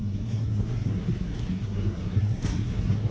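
A handheld whiteboard eraser wiping marker off a whiteboard in soft strokes, over a steady low room rumble, with one sharp click about two and a half seconds in.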